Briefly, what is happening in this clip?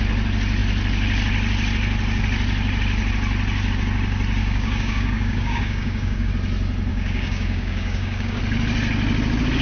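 Caterpillar D11 bulldozer's diesel engine running steadily as the dozer pushes dirt, a deep, even drone.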